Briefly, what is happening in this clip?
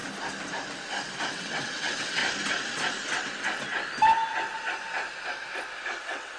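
Steam train running: a steady hiss with a fast, regular beat.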